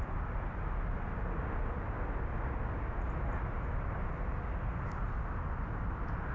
Weetfeld, Hamm, Germany - Zur Gruenen Aue 1
some car and cycle traffic, birds around the wetlands south of Wilhelm Lange Strasse…
vereinzelt Motor- und Fahrradverkehr; Vögel um die Feuchtgebiete südlich der Wilhelm-Lange Strasse…
Before due to meet some representatives of an environmental activist organization in Weetfeld, I’m out exploring the terrain, listening, taking some pictures…
Ein paar Tage vor einem Treffen mit Vertretern der “Bürgergemeinschaft gegen die Zerstörung der Weetfelder Landschaft”, fahre ich raus, erkunde etwas das Terrain, höre zu, mache ein paar Fotos…
“Citisen Association Against the Destruction of the Environment”
(Bürgergemeinschaft gegen die Zerstörung der Weetfelder Landschaft)